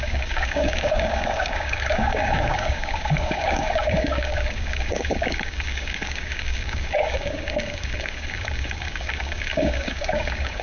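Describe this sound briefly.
Muffled underwater water sounds while snorkeling: sloshing and gurgling over a steady low rumble, with scattered short clicks.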